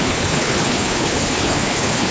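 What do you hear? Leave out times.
A fast, shallow mountain stream rushing over rocks and boulders: a steady, unbroken rush of water.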